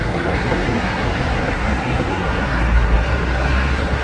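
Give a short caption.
Steady road traffic.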